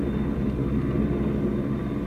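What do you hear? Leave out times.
Search-and-rescue helicopter hovering low over open water, its rotor and engines making a steady rumble.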